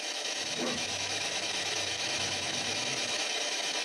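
PSB7 spirit box sweeping the radio band: a loud, steady hiss of static with a brief snatch of pitched radio sound about a second in.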